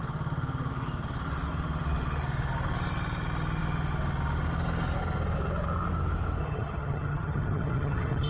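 Honda Dio scooter's single-cylinder engine running at riding speed, with steady road and wind noise. Near the end comes one short vehicle horn toot.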